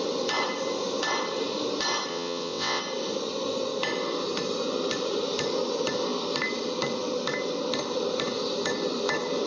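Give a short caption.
Hand hammer striking a red-hot steel bar on a homemade mild-steel plate anvil, blow after blow in a steady rhythm, each strike ringing off the anvil.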